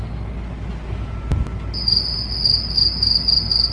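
Cricket chirping: a high, rapidly pulsing trill that starts about halfway through and carries on to the end, over a low steady hum, with one short click just before it.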